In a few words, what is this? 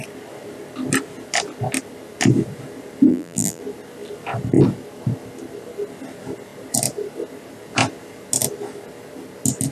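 computer mouse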